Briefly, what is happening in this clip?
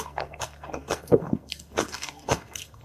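Close-miked chewing and crunching of fresh napa-cabbage kimchi and boiled pork: a dense run of wet crunches and mouth clicks.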